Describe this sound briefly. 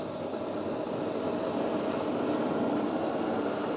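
Shark IQ RV101AE robot vacuum running over carpet at max suction: a steady whir of its suction motor and brushroll that swells and eases slightly as it moves.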